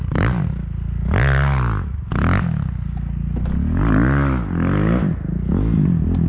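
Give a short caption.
A Kawasaki KX dirt bike engine heard from the rider's seat as the bike is ridden on a dirt track.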